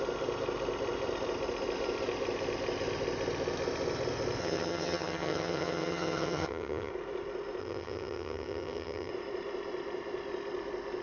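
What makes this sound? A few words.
RC truck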